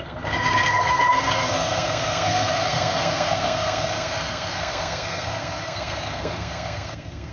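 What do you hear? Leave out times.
Soaked chickpeas pouring from a bowl into an empty aluminium pressure cooker: a couple of light clinks.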